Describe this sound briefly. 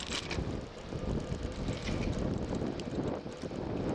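Wind buffeting the microphone of a camera riding along on a moving bicycle, with steady road and tyre rumble and a faint hum underneath.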